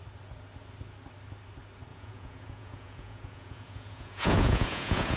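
Pressure cooker whistle going off about four seconds in: a sudden loud blast of steam hissing out past the weight valve. It is the fourth whistle, the signal that the vermicelli is done and the gas can go off. Before it there is only a faint steady hiss.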